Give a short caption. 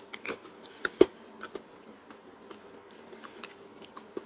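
Close-miked eating of soft durian flesh by hand: wet chewing and mouth noises with sharp lip-smack clicks at irregular moments.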